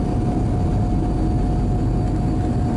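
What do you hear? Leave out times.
Cabin sound of an Avro RJ100 'Jumbolino' during its takeoff roll and climb-out. Its Lycoming LF507 turbofans run at takeoff power, a steady high whine over a deep, heavy rush of engine noise.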